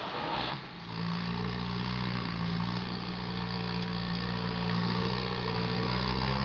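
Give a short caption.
Kubota tractor's diesel engine working under load as its front blade pushes through brush, the engine note rising and falling.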